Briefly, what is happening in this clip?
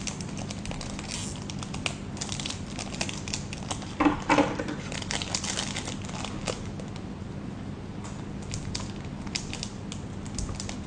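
Crinkling and tearing of a trading-card pack wrapper being opened by hand, in irregular spells of sharp crackles.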